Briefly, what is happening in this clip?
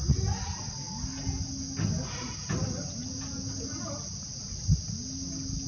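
Insects' steady high-pitched drone.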